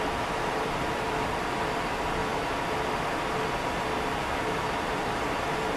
Standing in a server room listening to the fan noise.
Wuppertal, Germany, 1 August